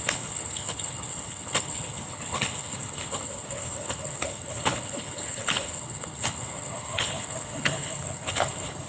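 Hand hoes chopping into soil and weeds: sharp, uneven strikes about once a second, the loudest about halfway through and again a couple of seconds later.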